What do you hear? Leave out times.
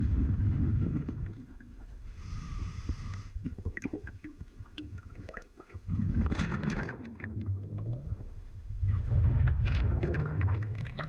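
Water heard through an underwater camera in a river current: a muffled low rumble, broken by several louder gurgling, bubbling bursts.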